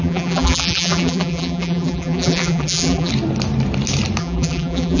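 Homemade glue slime being kneaded and squeezed by hand: irregular soft clicks and crackles, a few louder ones about a second, three seconds and five seconds in, over a faint steady hum.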